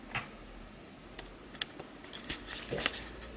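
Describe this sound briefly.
Scattered light clicks and taps in a small room.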